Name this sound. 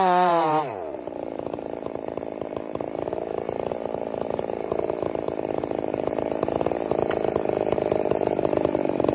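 chainsaw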